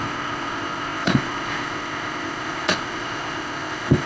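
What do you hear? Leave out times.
Computer mouse clicks.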